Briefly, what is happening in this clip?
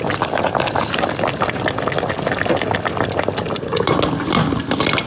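A pot of lamb stew with marqooq dough sheets bubbling steadily at a simmer, with many small pops and crackles.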